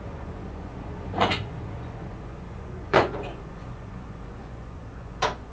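Three sharp knocks of kitchenware being handled around a counter and stove, the second the loudest, over a low steady hum.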